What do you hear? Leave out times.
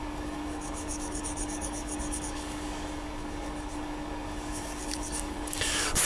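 A fine file scraping lightly on a small, brittle plastic gun-shield part in several short runs of quick, faint strokes, levelling its bottom edge.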